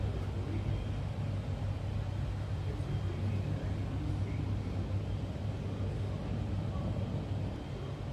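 Steady low rumble and hum of indoor background noise, even in level throughout.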